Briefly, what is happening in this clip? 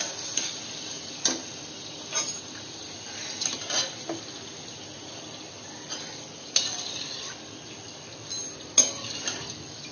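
Wire-mesh skimmer and slotted steel spatula scraping and clinking against a steel kadhai as fried chana dal is scooped out of hot oil, with several sharp clinks.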